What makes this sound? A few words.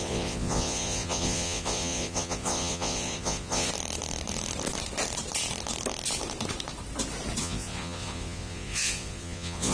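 room tone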